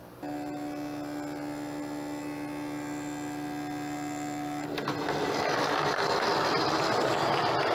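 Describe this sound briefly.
Model OO gauge Hornby Class 110 DMU on its track.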